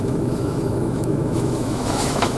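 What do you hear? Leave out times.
Handling noise: the camera rubbing and scraping against cloth and paper as it is moved about, with a few sharp clicks, over a steady low hum.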